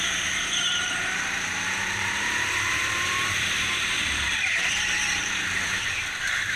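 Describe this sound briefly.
Go-kart motor heard close up from onboard, its pitch rising and falling again and again as the kart accelerates and slows through the corners, with a few sharp knocks along the way.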